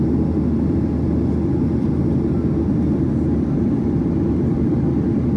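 Cabin noise of a Boeing 737 airliner in cruise flight, heard from a window seat over the wing: a loud, steady low rumble of the jet engines and airflow.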